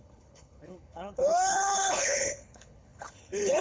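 A boy's voice letting out one drawn-out cry, rising then falling in pitch, about one and a half seconds in and lasting about a second.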